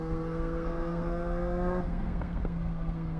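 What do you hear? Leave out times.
2024 Triumph Street Triple RS's three-cylinder engine through a Zard titanium exhaust, heard from a mic in the rider's backpack while riding. The engine pitch jumps and drops sharply several times with gear changes and throttle.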